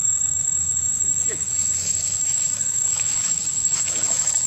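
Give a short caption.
Outdoor forest ambience: a steady high-pitched insect drone over a constant low rumble, with a few faint brief rustles or distant animal sounds.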